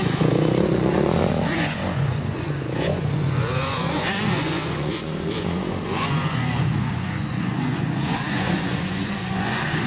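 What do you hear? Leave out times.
Motocross bike engines racing around a dirt track, repeatedly revving up and falling off as riders accelerate out of turns and over jumps.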